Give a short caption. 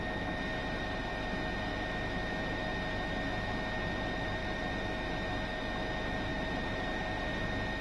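Cockpit noise of an Airbus Helicopters H145, with its twin turboshaft engines and rotor running in level cruise flight. A steady whine of several high tones sits over a constant broad rush and does not change.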